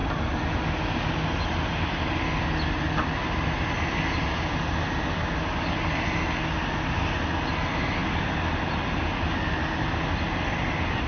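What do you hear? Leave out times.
Mobile crane's diesel engine running steadily, a low even rumble.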